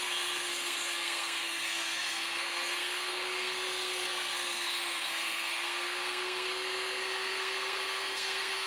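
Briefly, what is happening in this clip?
Electric power saw cutting through a wooden support.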